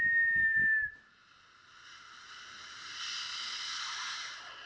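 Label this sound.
whistling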